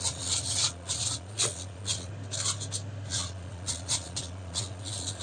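Aluminium foil crinkling as it is pressed and crimped by hand around the rim of a pan, in quick irregular crackly rustles.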